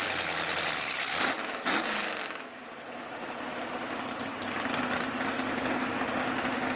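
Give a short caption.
Modified four-wheel-drive pickup truck's engine running hard under load, pulling a weight-transfer sled.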